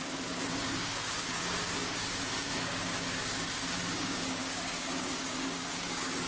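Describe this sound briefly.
RG-56120E plastic granulator running steadily under load, its rotor grinding PP pallet plastic into flakes: a loud, dense, unbroken machine noise over a steady low hum.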